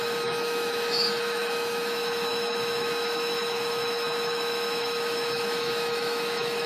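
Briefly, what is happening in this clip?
Router on a LowRider CNC v3, set to its lowest dial speed, spinning a single-flute upcut bit as it cuts through MDF: a steady whine and rush.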